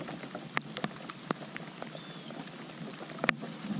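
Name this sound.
rain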